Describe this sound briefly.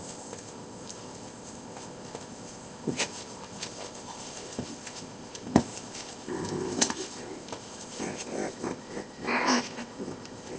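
A litter of border collie puppies making small vocal noises in short scattered runs.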